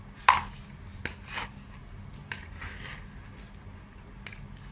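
Metal spoon clicking and scraping against a thin plastic cup while scooping ice cream, about half a dozen sharp clicks with the loudest about half a second in. Softer wet eating sounds come in between the clicks.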